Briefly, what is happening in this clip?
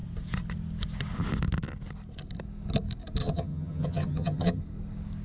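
A vehicle engine idling steadily.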